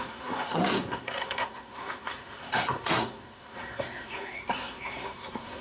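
Knocks and thumps of a large wooden panel and furniture being handled. The loudest knock comes about half a second in, two more come around two and a half seconds in, with small clicks between them and a faint high squeak near the middle.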